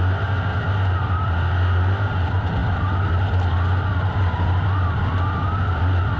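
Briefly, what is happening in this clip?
Onboard sound of a dirt-track sprint car's engine running loud and continuous at race speed, with a deep steady drone and a higher tone that wavers up and down.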